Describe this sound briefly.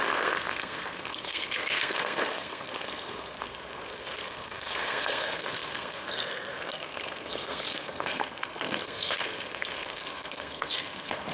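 Pieces of wild boar meat sizzling in a steaming cast-iron cauldron over a wood fire, a steady hiss with scattered pops and crackles.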